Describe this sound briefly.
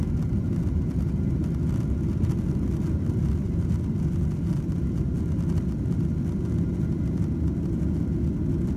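Boeing 767-400ER's General Electric CF6 turbofans at takeoff thrust, heard from inside the cabin as a steady, loud low roar through liftoff and the initial climb. Faint steady whine tones sit above the roar.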